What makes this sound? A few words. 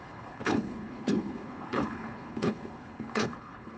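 footsteps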